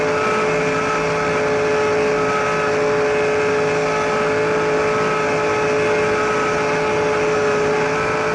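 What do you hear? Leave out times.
RC helicopter's motor and rotors heard up close from a camera mounted on the machine in flight: a loud, steady whine at an unchanging pitch.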